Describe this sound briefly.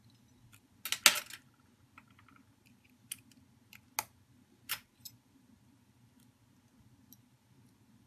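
Scattered sharp clicks and taps of metal tweezers and fingers handling a smartphone's frame and internal parts during disassembly.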